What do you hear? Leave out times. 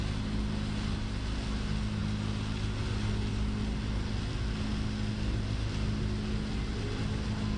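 Ex-Tokyu 8000 series electric commuter train heard from on board while running: a steady electrical hum of several low tones over continuous wheel-and-rail noise.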